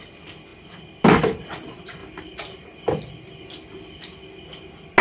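Plastic bottle being flipped and landing on a tiled floor: three thuds about two seconds apart, the first and last loudest.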